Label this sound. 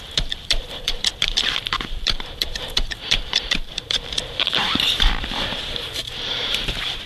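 ice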